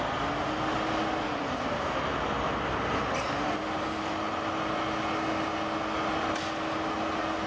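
A giant LeTourneau diesel-electric wheel loader running as it manoeuvres: a steady heavy mechanical noise with a whine that rises and falls about a second in, then holds level from about four seconds in.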